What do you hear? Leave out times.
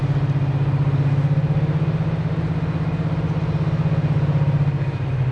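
Diesel locomotive engine running with a steady low drone.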